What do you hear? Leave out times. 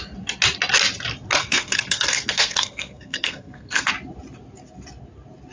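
Waxed paper wrapper of a 1954 Bowman baseball card pack crinkling and crackling as it is peeled open and handled by hand.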